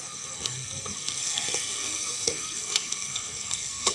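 Onion and tomato masala sizzling steadily in a hot electric rice cooker pot, with a few faint clicks near the end.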